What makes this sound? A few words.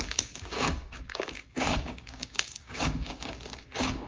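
slime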